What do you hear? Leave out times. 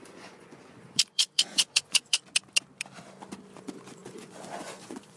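Horses galloping loose on a dirt arena: a scatter of hoofbeats.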